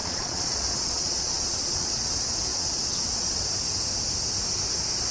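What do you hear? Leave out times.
Steady chorus of insects, a continuous high-pitched shrill buzz that does not let up, with a faint low hum underneath.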